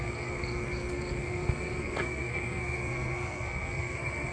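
Steady night-field ambience: a continuous high-pitched insect drone over a low rumble of wind and handling on the phone's microphone, with one sharp click about two seconds in.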